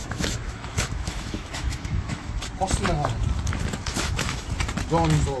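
A cow's hooves clopping on asphalt as it is led along at a walk, with irregular hard knocks.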